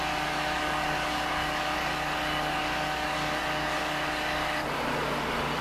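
Steady drone of diesel asphalt paving machinery running at constant speed, first the paver and then a steel-drum roller; the sound changes abruptly about five seconds in.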